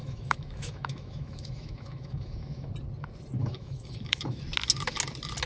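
Inside a car's cabin rolling slowly over a rough sandy dirt track: a steady low rumble of engine and tyres, with frequent small clicks and rattles that grow busier in the last two seconds.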